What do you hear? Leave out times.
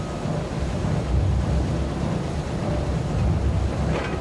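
Steady low rumbling noise, like heavy machinery or a passing vehicle heard from a distance.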